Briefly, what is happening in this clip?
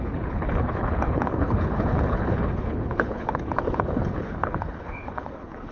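Wind buffeting the handlebar camera's microphone as an e-bike rides fast down a gravel track, with tyres rolling over the gravel.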